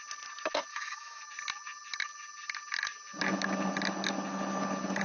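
Tin cans and a utensil clinking and scraping against a stainless steel tray as wet cat food is spooned out, in a string of sharp, irregular taps. A steady hum starts a little past halfway.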